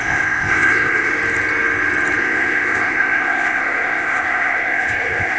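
Single-screw snack pellet extruder running: a steady machine hum with a continuous high whine. It gets louder about half a second in.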